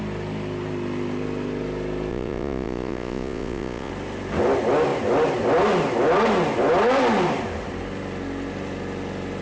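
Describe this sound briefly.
2012 Yamaha YZF-R6's 600cc inline-four, breathing through a full Two Brothers exhaust system, idling steadily.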